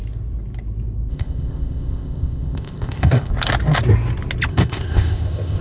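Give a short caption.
Automatic car-wash blower dryers running overhead, heard from inside the car as a steady low rumble.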